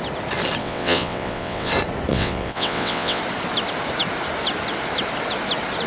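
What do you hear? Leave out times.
A knife scrapes scales off a fish on a wooden board in quick, irregular strokes.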